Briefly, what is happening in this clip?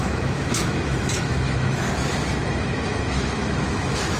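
Empty coal hopper wagons of a long coal train rolling past, a steady rumble of wheels over the rails with clickety-clack from the rail joints.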